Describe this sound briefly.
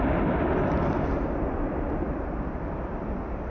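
Jet engines of a United Boeing 767 at takeoff thrust as it lifts off and climbs away: a loud, steady roar that gradually loses its hiss.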